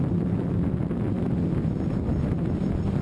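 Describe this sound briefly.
DJI Phantom 2 quadcopter's electric motors and propellers buzzing steadily, heard from its own onboard GoPro, with wind rushing over the microphone as the drone descends.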